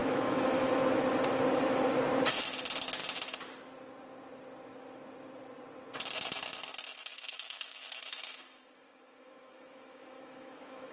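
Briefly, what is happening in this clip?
Ratchet chain binder being cranked tight on a chain.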